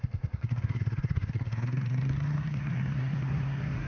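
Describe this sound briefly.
Polaris 570 ATV engine running as it pushes a snow plow blade, its pitch rising and falling as the rider eases off and gets back on the throttle.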